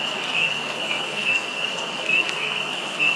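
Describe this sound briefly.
Steady high-pitched chorus of animal calls.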